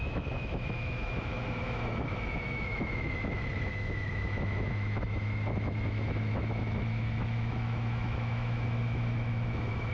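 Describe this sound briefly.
Motorcycle engine running steadily at cruising speed, with wind rushing across the microphone and a thin high whine that drifts slowly up and down in pitch.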